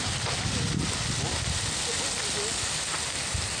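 Steady wind noise rushing over a handheld phone's microphone, with a fluctuating low rumble, faint voices in the distance and a couple of light clicks from the phone being handled.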